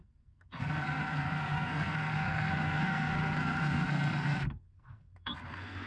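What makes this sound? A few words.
tillerpilot motor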